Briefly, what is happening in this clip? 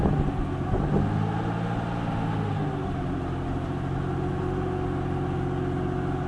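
Diesel engine of a tracked M113 armoured personnel carrier running steadily as the vehicle is guided forward.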